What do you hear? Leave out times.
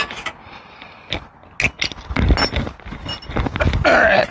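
Small metal clicks, clinks and scrapes of a hex key and bolts as a Tektro mechanical disc brake caliper is unbolted and handled.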